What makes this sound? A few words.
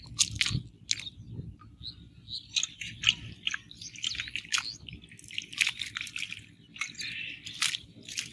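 fishing net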